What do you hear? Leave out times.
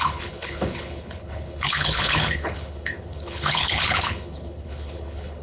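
Soapy water streaming and squelching out of sponges as they are squeezed and lifted in a sink of sudsy rinse water: three long gushes.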